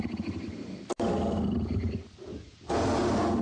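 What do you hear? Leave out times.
Tiger roaring: several loud, deep roars one after another.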